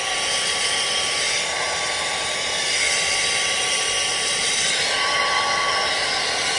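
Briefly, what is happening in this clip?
Handheld hair dryer blowing steadily, a continuous rush of air over a thin steady whine, its tone shifting slowly as it is moved around a wig cap to dry hair spritz.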